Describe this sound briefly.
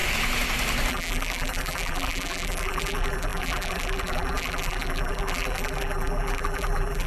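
HO-scale model trains running on layout track: steady rolling of metal wheels on the rails with an electric motor hum that wavers in pitch.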